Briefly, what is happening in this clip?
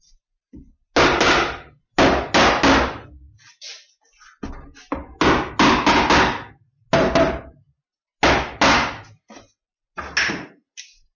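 Pneumatic nail gun firing into the pine finger joints of a hive box, about thirty sharp shots.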